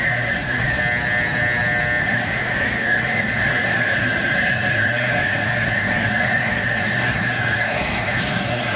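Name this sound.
hair clippers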